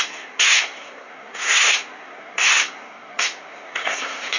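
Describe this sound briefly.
Sharpened kitchen knife and cleaver blades slicing through a sheet of magazine paper held in the air, a test of edge sharpness.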